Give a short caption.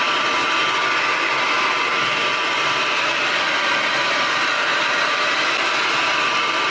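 Irresistible Me Black Diamond infrared ionic hair dryer running continuously, a steady rush of blown air with a faint whine from its motor.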